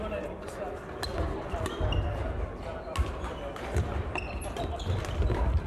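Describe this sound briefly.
Badminton play in a large sports hall: repeated sharp racket strikes on shuttlecocks and thuds of footwork on the court floor, from this and neighbouring courts, over a background of indistinct voices.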